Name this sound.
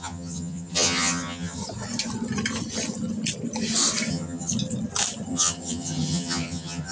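rooster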